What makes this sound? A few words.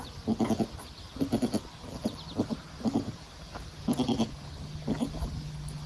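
goat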